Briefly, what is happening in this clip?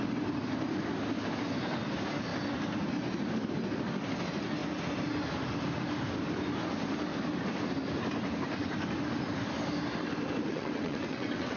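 Double-stack intermodal freight cars rolling past at speed: a steady, loud rumble of steel wheels on rail with a steady hum and occasional clicks.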